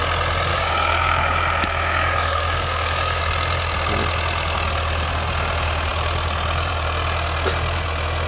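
Ford farm tractor's diesel engine running steadily as the tractor turns and drives back for another pass.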